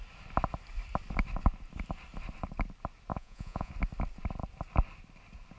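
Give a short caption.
Footsteps crunching in snow and leaf litter at an uneven pace, as if picking a way down a steep slope.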